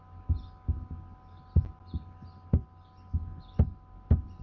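Computer mouse clicks, heard as irregular dull thumps with sharp clicks on top, about seven in under five seconds, over a steady electrical hum with faint steady tones.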